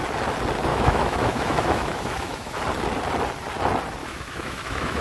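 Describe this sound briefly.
Water rushing and splashing along a trimaran's hull and float as it sails through choppy sea, with wind buffeting the microphone.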